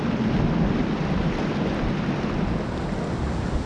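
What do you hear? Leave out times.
Wind noise on the microphone over waves washing against a rocky shore.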